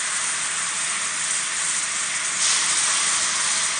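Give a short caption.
Boiled brown rice sizzling as it fries in hot oil in a frying pan while being stirred.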